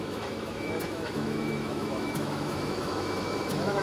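Steady mechanical drone, typical of the air blower that aerates a biofloc fish tank, with voices talking over it.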